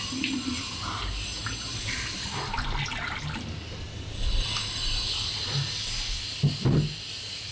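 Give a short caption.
Water splashing and bubbling in a shallow glass tank as a school of small feeder fish darts about.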